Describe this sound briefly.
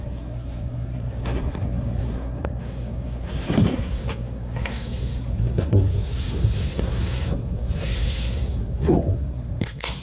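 Phone handling noise: scattered knocks and rubbing as the phone is moved and set up, over a steady low background hum.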